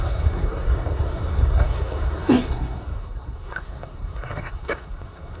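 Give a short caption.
Wind rumbling on the microphone outdoors.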